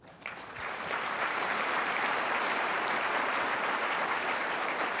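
Audience applauding: the clapping starts about half a second in, swells over the next second, then holds steady.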